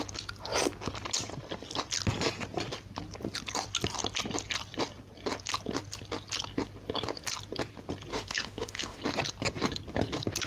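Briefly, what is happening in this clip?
Close-miked ASMR eating sounds: a person crunching and chewing a meal of crispy fried tilapia with rice and stir-fried bok choy, many sharp crunches in quick succession.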